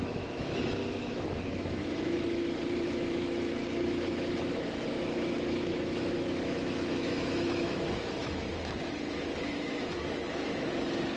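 Adventure motorcycle engine running at a steady pace while riding, with wind and road noise over it.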